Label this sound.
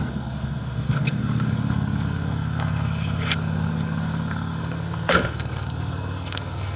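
car engine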